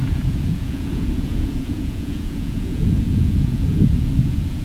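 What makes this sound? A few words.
wind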